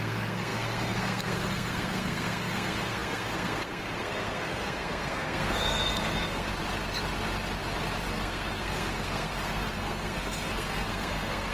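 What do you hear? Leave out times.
Mercedes-Benz SLS AMG Black Series' 6.2-litre V8 running at low revs, a steady deep rumble amid street traffic, changing abruptly a few times between clips.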